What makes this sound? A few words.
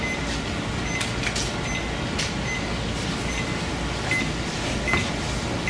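heart monitor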